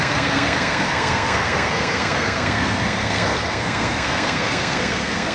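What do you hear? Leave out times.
Opel Antara's 3.2-litre Z32SE V6 petrol engine idling steadily.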